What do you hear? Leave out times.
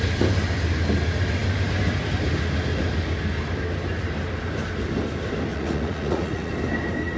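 Amtrak Northeast Regional's Amfleet passenger cars rolling past steadily, with a clickety-clack of wheels over the rails.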